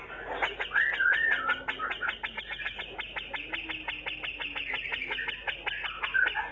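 Male grey-cheeked bulbul (cucak jenggot) singing: a warbling phrase about half a second in and short sharp notes near the end, over a fast steady ticking of about ten strokes a second.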